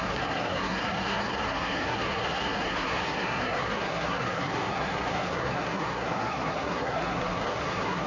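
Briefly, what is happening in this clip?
Outdoor street ambience with a steady traffic hum and faint voices.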